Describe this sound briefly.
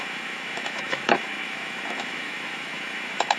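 Computer mouse button clicks against near silence.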